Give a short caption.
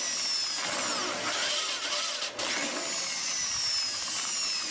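Electric hand drill boring vent holes one after another through a sheet-metal amplifier case. The motor runs steadily while the bit cuts the metal, with high squeals falling in pitch.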